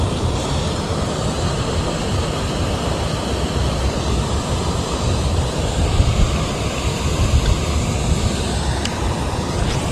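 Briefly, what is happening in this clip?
Wind buffeting the microphone: a steady rushing noise with an uneven low rumble.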